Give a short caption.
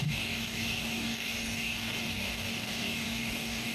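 Mini air compressor, salvaged from a car seat-back inflation pump, running steadily as air assist on a diode laser engraver: a constant hum with a higher whine over it that shifts a couple of times.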